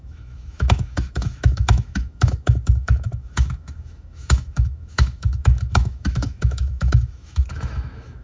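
Typing on a MacBook Air's built-in laptop keyboard: a quick, uneven run of key clicks, with brief pauses just after the start and near the end.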